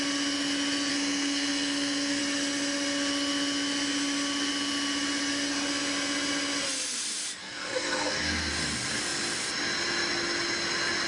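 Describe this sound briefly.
CNC mill spindle running steadily with an 8 mm end mill taking a finishing cut, a constant machine hum over the cutting noise.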